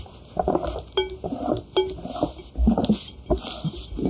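Wire whisk mixing meringue into cheesecake batter in a glass bowl: irregular stirring strokes, with two sharp clinks of the wires against the glass about a second and two seconds in.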